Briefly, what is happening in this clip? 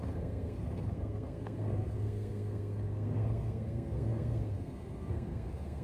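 Outboard motor running steadily, driving an inflatable boat over choppy water.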